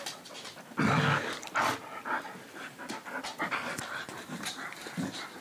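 Samoyed panting hard while tugging on a toy, with two louder short noises from the dog about a second and a half and one and a half seconds in.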